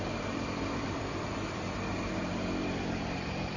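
Steady low mechanical hum under an even background noise from an unseen machine, with no sudden sounds.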